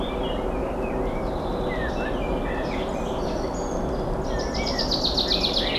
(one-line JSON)
{"title": "opencast Hambach, Niederzier, Germany - ambience, birds and hum", "date": "2013-07-02 20:05:00", "description": "at the southern edge of opencast (Tagebau) Hambach, near village Niederzier, ambience at a former road, which now stops at a stripe of dense vegetation. hum of distant machinery.\n(Sony PCM D50)", "latitude": "50.89", "longitude": "6.47", "altitude": "118", "timezone": "Europe/Berlin"}